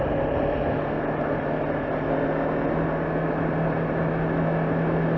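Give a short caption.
Honda CBR500R motorcycle under way at road speed.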